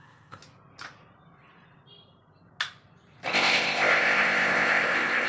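Small electric food chopper with a push-down top starting about three and a half seconds in and running steadily as it chops onion, green chilli and coriander. A few sharp clicks come before it starts.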